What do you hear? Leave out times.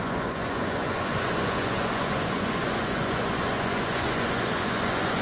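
Small ocean waves breaking and washing up a sandy beach: a continuous rush of surf that swells a little now and then.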